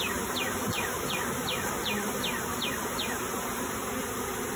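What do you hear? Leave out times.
A honeybee swarm buzzing steadily as it settles onto and into a five-frame nuc box.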